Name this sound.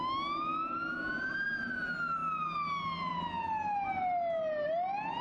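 siren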